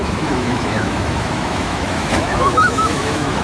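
Steady rush of water pumped over a FlowRider sheet-wave surf machine, with a brief louder surge about two and a half seconds in.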